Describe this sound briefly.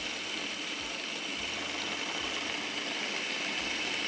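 Electric food chopper running steadily, its blade grinding boiled macaroni and chicken with spices into a coarse mix.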